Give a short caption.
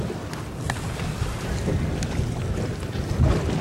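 Wind buffeting the microphone and water washing along the hull of a rigid inflatable boat under way on choppy sea, over a steady engine hum.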